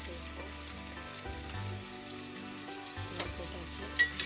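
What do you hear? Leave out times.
Onions and tomatoes sizzling in hot oil in a pressure cooker pot as sambar masala is fried.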